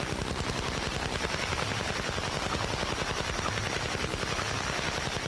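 The Russian Woodpecker, the Soviet Duga over-the-horizon radar signal, heard on a shortwave radio: a rapid pecking of about ten pulses a second, with a thumping underneath, over a hiss of radio static.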